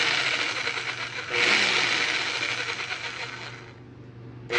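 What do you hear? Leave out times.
Bauer orbital jigsaw running with no load, its blade pumping in the air, in two spells.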